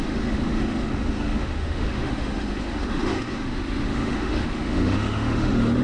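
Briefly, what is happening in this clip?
Aprilia Tuareg 660's parallel-twin engine under way on a dirt road, its pitch rising and falling with throttle and gear changes as the bike gathers speed.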